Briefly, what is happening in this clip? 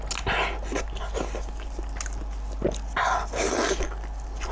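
Close-miked eating of soft, oily spicy food: wet slurping, sucking and chewing come irregularly.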